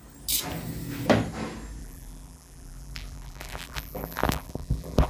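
Handling noise and knocks: a few short rustles, then a run of sharp thumps near the end, the two loudest close together.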